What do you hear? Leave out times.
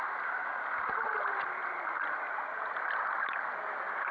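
Pool water lapping and gurgling at the waterline, heard muffled through a camera's waterproof housing, with a few small splashes and clicks.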